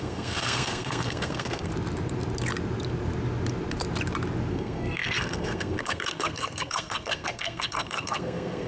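Panko breadcrumbs poured into a glass dish with a soft rustle, then a few light knocks. Then a fork whisks an egg in a ceramic bowl: rapid clicking of fork on bowl, about eight strokes a second, lasting two to three seconds and stopping about a second before the end.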